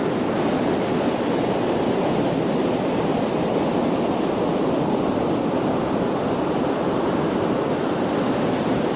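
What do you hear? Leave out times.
Steady rush of sea surf on a beach, mixed with wind on the microphone, at an even level throughout.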